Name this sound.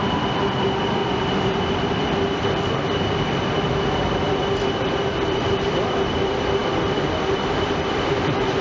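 funicular railway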